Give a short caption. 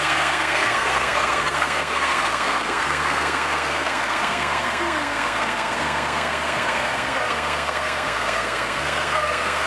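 Diesel engine of a Terraplane TD38 compact tractor running steadily while the tractor is driven and its front loader is worked at a gravel pile.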